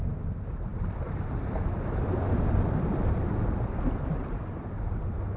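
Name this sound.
wind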